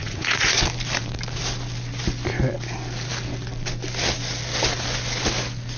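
Plastic bubble wrap crinkling and crackling as it is peeled and unwrapped by hand from around an acrylic enclosure, with a loud burst of crinkling about half a second in and lighter crinkles after.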